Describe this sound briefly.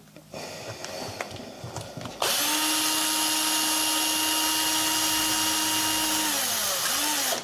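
A few handling clicks and rattles.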